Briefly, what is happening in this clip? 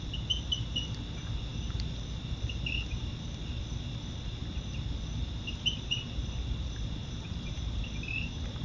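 Night insect chorus, crickets trilling steadily and high.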